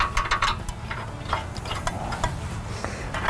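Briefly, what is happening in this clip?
Hand ratchet clicking in rapid runs while the brake caliper bracket bolts are run in, with scattered metal clinks over a steady low hum.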